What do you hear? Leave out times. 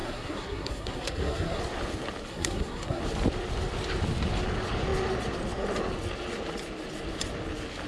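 A Trek Slash 7 mountain bike riding a dirt singletrack trail: a steady rush of wind buffeting the microphone mixed with tyre and drivetrain noise, and a few sharp clicks and knocks along the way.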